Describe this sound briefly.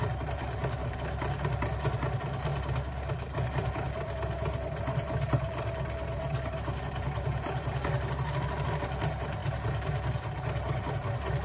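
Domestic electric sewing machine stitching steadily through a thick wool-embroidered canvas, its motor whine fading in and out as the sewing speed changes.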